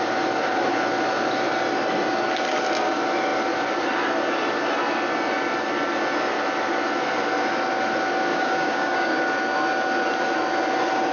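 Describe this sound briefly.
Steady whirring hum of fish-store tank equipment such as pumps and filtration.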